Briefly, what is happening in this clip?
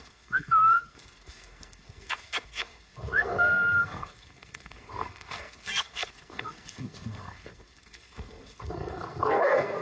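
Briard puppies playing with an adult Briard.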